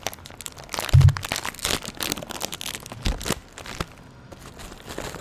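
A foil-lined plastic biscuit wrapper crinkling and crackling as it is torn open, in a dense run of sharp crackles. Two dull thumps come through it, the first the loudest, and the crinkling thins out about three and a half seconds in.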